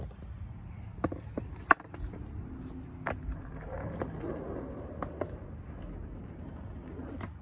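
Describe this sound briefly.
Skateboard on a concrete path: a steady low rumble of wheels on rough concrete, with scattered sharp clacks.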